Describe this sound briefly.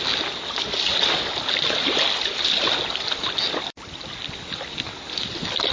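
Choppy sea water splashing and slapping against a sea kayak's hull as it is paddled, with wind on the microphone.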